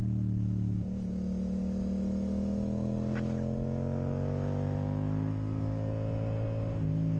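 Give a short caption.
Yamaha MT-07 parallel-twin engine through an Akrapovič titanium exhaust with the dB killer removed, pulling at road speed as the rider rolls on and off the throttle.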